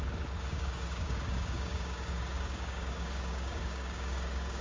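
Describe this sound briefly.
An engine running steadily at idle, a low drone throughout.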